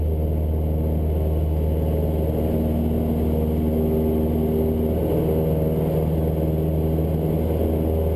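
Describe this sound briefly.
Cessna 172's piston engine and propeller, heard from inside the cockpit.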